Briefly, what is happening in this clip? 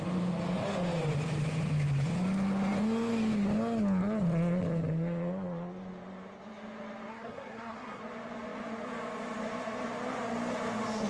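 Lada rally cars' four-cylinder engines revving hard as they race past on a gravel stage, pitch climbing and dropping again and again through gear changes and lifts off the throttle. Gravel and tyre noise come in as the cars slide through.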